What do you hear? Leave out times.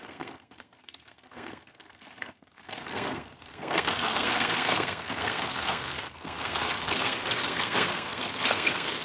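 Thin clear plastic bag crinkling and rustling as hands pull it open and work the toy pieces out, with small plastic parts clicking against each other.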